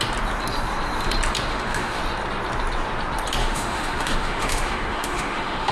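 Light clicks and taps from a computer keyboard and pointing device, about a dozen at uneven intervals and one sharper click near the end, over a steady background hiss.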